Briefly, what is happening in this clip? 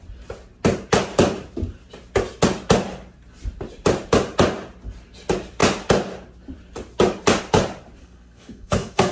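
Boxing gloves smacking focus mitts in rapid three-punch combinations.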